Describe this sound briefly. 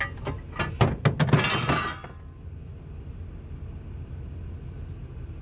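Scrap being handled and set down in a pickup truck bed: a string of clinks and knocks of metal and glass.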